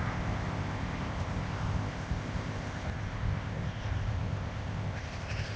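Steady rushing of a river in spate, with wind buffeting the microphone. A brief bird call sounds near the end.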